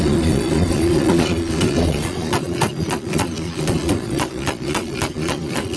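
Fries being tossed in a large metal bowl. From about two and a half seconds in, the bowl knocks sharply on the table about three or four times a second, over a steady low rumble.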